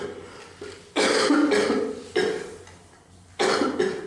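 Coughing: a run of about four coughs, a little over a second apart, the second one the loudest.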